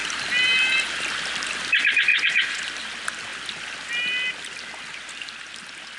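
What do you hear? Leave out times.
Bird calls over a steady hiss like running water: two loud rapid bursts of about seven quick notes, and short two-note calls scattered between them.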